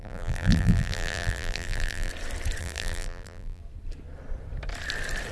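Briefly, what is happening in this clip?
Spinning reel being cranked to wind in line.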